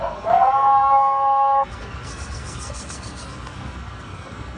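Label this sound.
car horn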